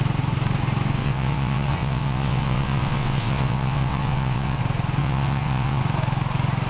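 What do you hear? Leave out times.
A vehicle engine running steadily close by: an unbroken low drone that holds one level, with no revving.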